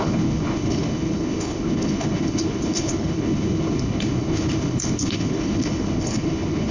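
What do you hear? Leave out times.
Milling machine spindle running steadily with an end mill in a cast-iron flywheel.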